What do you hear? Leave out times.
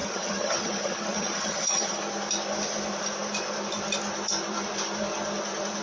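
Sharp metallic clinks of hand tools being handled at a stopped lathe.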